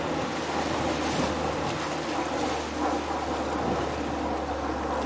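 Wind rushing over the microphone above a steady low hum.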